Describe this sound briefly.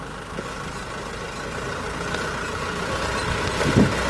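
Hino bus's diesel engine running and growing steadily louder as the bus approaches.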